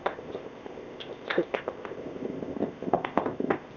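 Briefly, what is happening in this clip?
HEXBUG nano vibration-motor toy bug buzzing and rattling across a hardwood floor, with irregular clicks and taps as a cat paws at it and pins it down.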